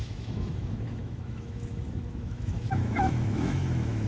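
Steady low drone of farm machinery engines, with dogs barking and yelping a few times from about three seconds in.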